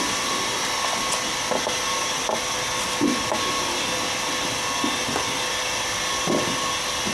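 Kittens playing on a carpet and against a wicker chair, making scattered light taps and knocks about eight times, over a steady hiss.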